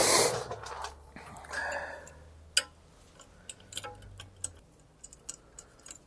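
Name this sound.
bolt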